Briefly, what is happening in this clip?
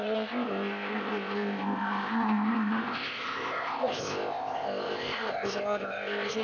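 Several air-cooled Volkswagen Beetle autocross racers running together on a dirt track, their engines overlapping and rising and falling in pitch as they accelerate and lift through the corners.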